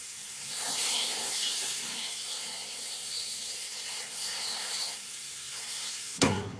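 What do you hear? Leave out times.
Car body panels being stripped and scraped with hand tools.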